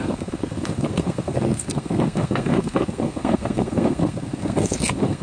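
Knife slicing a sausage by hand over a thin titanium frying pan, with a steady patter of small cutting and scraping ticks. Two sharp clicks in the first second, as the blade or a dropped slice hits the pan.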